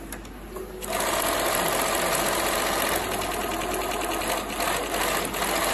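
Bernina B 325 sewing machine stitching a test cloth: the machine starts about half a second in, runs at a steady speed for about five seconds with a fast, even needle rhythm over a steady motor whine, and stops near the end.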